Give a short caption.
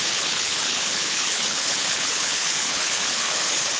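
Soda blasting nozzle hissing steadily as it blasts scale off a stainless steel heat exchanger plate. It is a continuous rush of compressed air and soda media, swelling slightly now and then as the nozzle moves.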